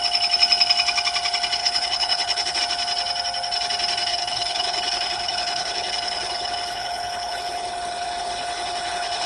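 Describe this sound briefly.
Vintage metal lathe taking a facing cut on a metal disc with a tool bit: a steady high-pitched ringing whine from the cut.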